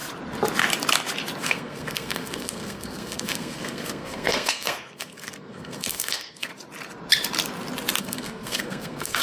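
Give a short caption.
Glossy slime with soft clay pieces being kneaded and squeezed by hand, giving irregular sticky clicks and pops.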